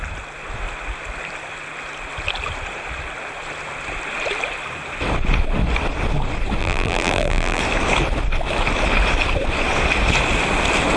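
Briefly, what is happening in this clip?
Whitewater rapids rushing and splashing close to the microphone at river level.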